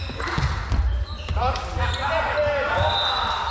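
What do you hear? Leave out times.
Indoor volleyball play in a reverberant sports hall: players calling out to each other, the ball being struck and bouncing on the floor, and several short, high squeaks.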